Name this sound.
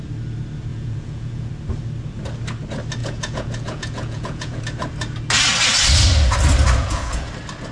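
car engine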